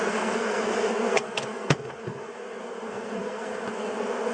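Large mass of honeybees buzzing steadily all around, the bees agitated and out of control. A few sharp knocks cut through the buzzing about one and a half to two seconds in.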